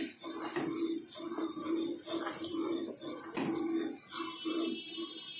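Wooden spatula stirring thickening custard in a saucepan: a faint, steady scraping rhythm of about two to three strokes a second, with three sharper knocks of the spatula against the pan.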